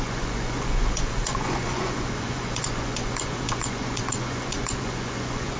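Clicking at a computer as the moves of a game record are stepped through: two clicks about a second in, then a quick run of about five clicks a second for two seconds.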